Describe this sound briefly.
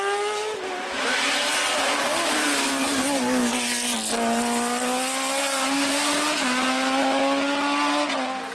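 Race car engines at high revs under hard acceleration, the pitch climbing steadily and falling back at each gear change, with tyres squealing.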